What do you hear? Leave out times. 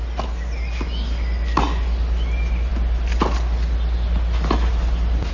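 Tennis ball struck by rackets on a clay court: a serve.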